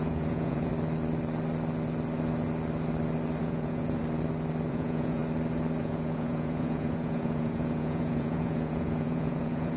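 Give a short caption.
Van's RV-7 light aircraft's single piston engine and propeller droning at a steady, unchanging pitch, heard from inside the cockpit, with a thin steady high whine over it.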